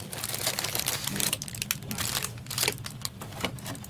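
Plastic wrapping on a sealed trading-card hobby box crinkling and crackling as hands tear it open, a busy run of irregular crackles.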